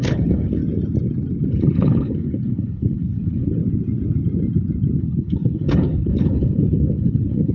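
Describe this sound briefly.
Inside a moving car's cabin: a steady low rumble of engine and tyre noise.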